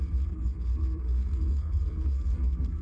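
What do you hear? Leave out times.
Steady, loud low rumble of wind and road noise on a vehicle-mounted camera's microphone while riding along a road.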